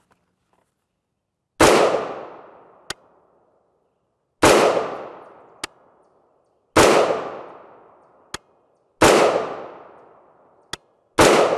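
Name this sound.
rifle gunshot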